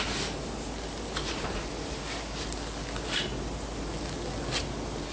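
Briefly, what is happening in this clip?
Long metal spatula spreading thick whipped cream across a sponge cake sheet: faint soft scraping and smearing, with three light clicks.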